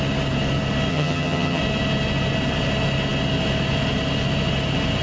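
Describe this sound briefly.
Helicopter cabin noise in flight.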